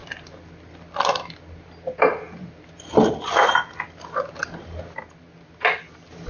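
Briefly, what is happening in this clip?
Bagged bolts, nuts and washers from an air bag suspension kit clinking, with the plastic bags rustling, as the hardware is handled on a wooden workbench.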